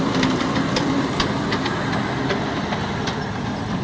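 Ride-on miniature railway train passing close by: the small locomotive running steadily while its wheels click sharply over the track a few times a second, slowly fading as it moves away.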